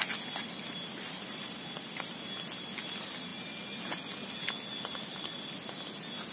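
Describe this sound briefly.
Small wood campfire crackling with scattered sharp pops, over a steady high insect drone.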